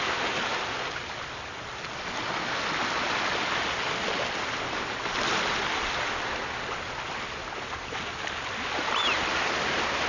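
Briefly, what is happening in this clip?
Small waves washing against a rocky shore.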